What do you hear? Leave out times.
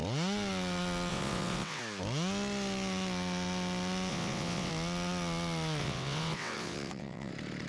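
Stihl top-handle two-stroke chainsaw cutting through a eucalyptus stem.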